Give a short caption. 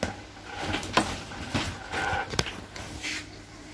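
Clicks and light knocks of hands working a plastic bracket and screw on an amplifier's metal chassis, about seven sharp clicks in all.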